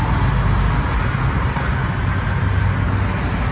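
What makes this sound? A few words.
traffic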